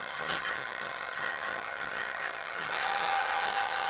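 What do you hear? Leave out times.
Model diesel locomotive's onboard sound playing a steady engine sound, with light clicking of wheels on the track.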